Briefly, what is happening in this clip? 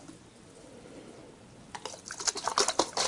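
Small plastic container with a snap-on lid, holding aquarium water and dry fertilizer, shaken hard to mix and dissolve it.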